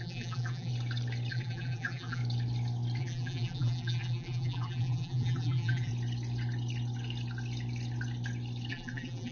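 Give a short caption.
Home aquarium water trickling and dripping steadily, many small splashes running on without a break, over a continuous low hum.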